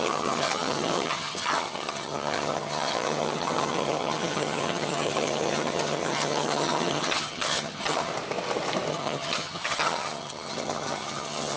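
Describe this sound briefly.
Skateboard wheels rolling over smooth concrete pavement in a continuous rough rumble. A few sharp clacks of the board come now and then.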